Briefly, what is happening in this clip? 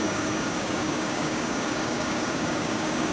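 ICE 3 electric high-speed train standing at the platform with its ventilation and equipment running in a steady loud hiss.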